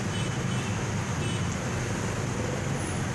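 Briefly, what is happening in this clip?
Steady low rumble of background noise, with a few faint small clicks from the metal parts of a flashlight being handled.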